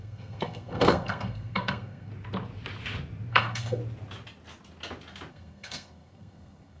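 Sharp knocks and clinks of kitchen objects being handled, such as a fork against a dish, the loudest about a second in and about three and a half seconds in. The sounds die away after about six seconds.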